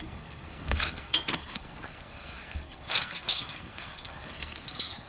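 Wood campfire crackling, with irregular sharp snaps and pops and a few light clinks.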